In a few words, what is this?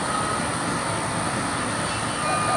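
ambient noise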